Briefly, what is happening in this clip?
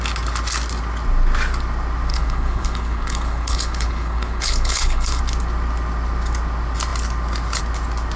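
Foil booster-pack wrapper crinkling and tearing as it is handled and ripped open by hand, in irregular sharp crackles and rustles.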